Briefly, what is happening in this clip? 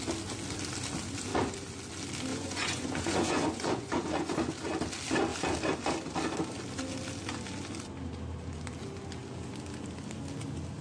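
Scrambled egg sizzling in a nonstick frying pan while a spatula stirs and scrapes it.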